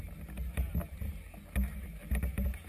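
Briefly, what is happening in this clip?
Choppy harbour waves slapping against the hull of a moored vessel: irregular dull thuds and splashes over a steady low rumble.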